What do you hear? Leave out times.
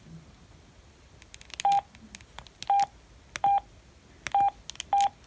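Samsung SGH-E700 flip phone's keypad beeps: about twenty short single-pitch tones, one per key press, at irregular intervals while the menus are stepped through.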